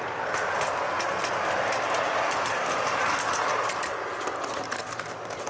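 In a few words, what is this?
model train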